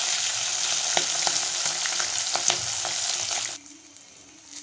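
Fish pieces sizzling in hot oil in a kadhai, with a metal spatula clicking and scraping against the pan now and then as the pieces are turned. The sizzle cuts off suddenly near the end.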